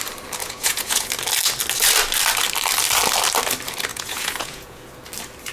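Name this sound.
card wrapper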